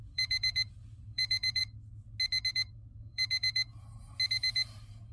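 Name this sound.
alarm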